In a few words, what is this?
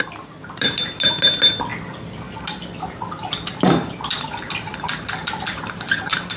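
stirring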